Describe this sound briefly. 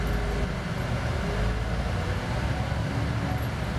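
LiAZ 5292.22 city bus heard from inside the passenger cabin while driving: a steady low engine and drivetrain rumble, with a whine that climbs in pitch several times as the bus gathers speed.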